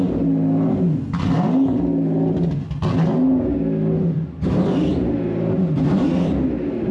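Mercedes S600's freshly rebuilt V12 engine running just after starting, revved again and again, its pitch rising and falling about every second and a half.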